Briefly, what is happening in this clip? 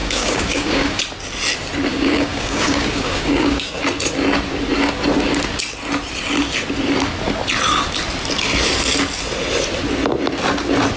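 Hard frozen ice being bitten and chewed close to the microphone: dense, irregular cracking crunches. Between bites comes the clatter of ice pieces in a plastic tub.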